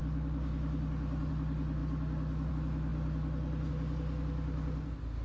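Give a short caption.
Dutch barge's inboard diesel engine running steadily at cruising speed, a deep even drone.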